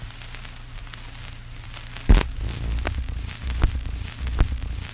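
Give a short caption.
Surface noise of a 78 rpm home-recording acetate disc: a steady low hum and hiss with scattered clicks and crackle.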